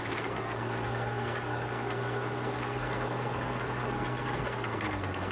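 Off-road vehicle's engine running at steady revs while driving on a gravel track, heard from inside the cab; the engine note drops slightly about four and a half seconds in.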